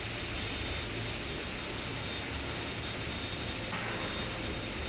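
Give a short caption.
Steady machine hum of a running 5-ton electro-hydraulic die forging hammer and its shop.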